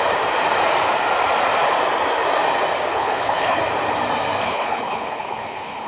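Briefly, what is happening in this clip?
Mainline diesel locomotive hauling a railtour train approaches.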